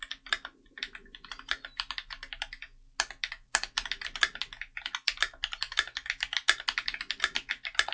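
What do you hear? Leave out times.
Typing on a KBD67 MKii mechanical keyboard with a brass plate, Invyr Holy Panda tactile switches lubed with Tribosys 3204, and GMK keycaps.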